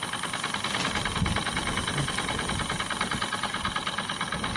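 RETROL SE-02 model horizontal steam engine running slowly with an even, rapid beat of exhaust puffs and moving parts. A single short knock about one and a half seconds in.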